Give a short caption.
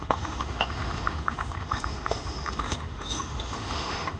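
Clicks and taps of fresh vegetables being tipped into a metal mug of noodles and stirred.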